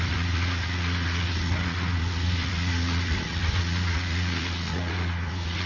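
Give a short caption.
A steady engine drone, a low hum with several even tones, runs throughout.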